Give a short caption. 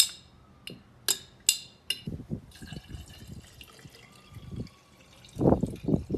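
Kitchen sounds: a run of sharp clinks and taps of dishware.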